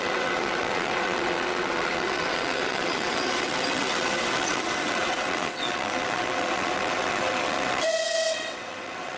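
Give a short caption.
ChS4T electric locomotive running slowly, its cooling fans and electrical equipment giving a loud, steady hum of several whining tones over a noisy rush.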